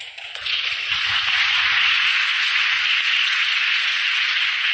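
Audience applauding, a steady dense clapping that swells in about a second in and holds.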